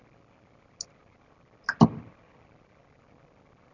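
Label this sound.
clicks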